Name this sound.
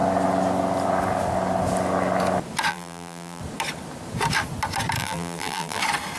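spoon and tin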